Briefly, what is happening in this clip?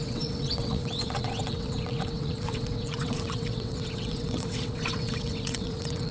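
Water dripping and splashing as a fishing net is hauled by hand out of the river over the side of a small boat.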